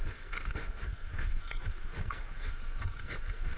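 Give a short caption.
Mountain bike riding down a dirt forest trail: a steady low rumble of wind on the microphone, with frequent sharp clicks and rattles from the bike jolting over roots and rocks.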